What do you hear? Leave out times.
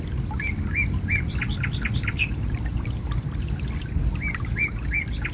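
Shallow creek trickling over pebbles.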